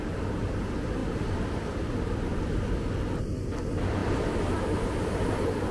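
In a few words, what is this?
rain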